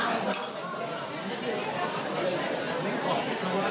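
Background chatter of diners in a busy restaurant dining room, with one sharp clink of tableware about half a second in.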